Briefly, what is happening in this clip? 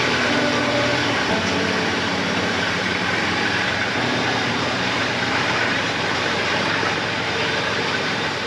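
Ferry under way: its engines keep up a steady drone under a constant rushing hiss.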